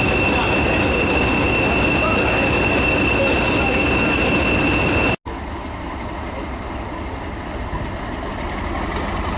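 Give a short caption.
A British Rail Class 20 diesel locomotive running, with a steady high whistle over its engine.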